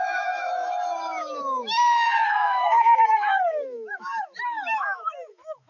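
A group of people shouting together in long drawn-out cries. Several voices hold one call for about two seconds, a second call slides downward in pitch, and a run of shorter rising-and-falling yells follows near the end.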